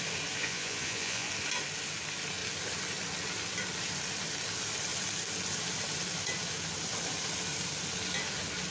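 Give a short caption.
Jackfruit pieces and sliced onions sizzling in hot oil in a metal kadhai as a spoon stirs them, with scattered clicks of the spoon against the pan.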